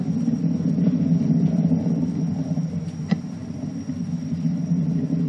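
Steady low rumble of a rocket in flight from a film soundtrack, played over a hall's loudspeakers, with a single sharp click a little past halfway.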